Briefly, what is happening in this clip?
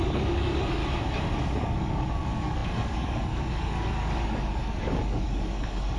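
Motorcycle running steadily on the move, with heavy wind rumble on the microphone and occasional short knocks.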